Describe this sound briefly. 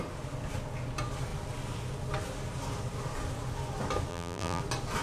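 Metal spatula stirring and scraping chicken pieces through a thick rendang spice paste in a stainless steel wok, over a steady sizzle from the frying paste. The spatula knocks against the wok now and then with short clinks.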